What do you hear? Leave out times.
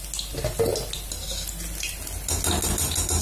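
Koftas deep-frying in hot oil in a kadhai, with scattered light crackles.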